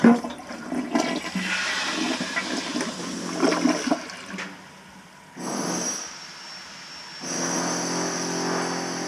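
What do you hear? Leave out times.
Mansfield toilet flushing.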